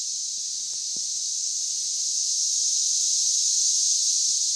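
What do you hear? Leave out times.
Massed chorus of periodical cicadas.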